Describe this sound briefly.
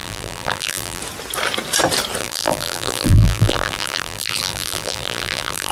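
Close-up mouth sounds of eating: biting and chewing with frequent short crunches and wet clicks.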